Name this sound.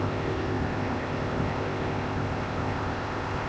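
ambient rumble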